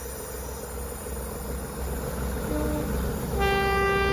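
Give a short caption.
A Class 97 and Class 37 diesel locomotive pair hauling a loaded log train approaches.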